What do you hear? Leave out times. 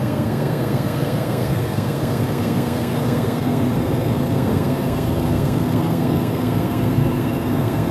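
Military helicopter's turbine engines and rotor running, heard from the open cabin door.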